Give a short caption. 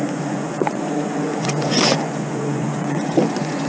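Electric trolling motor humming steadily, with a few sharp knocks on the boat.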